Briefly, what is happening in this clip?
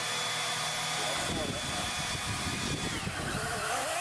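Chainsaw running flat out and cutting through a fallen tree branch.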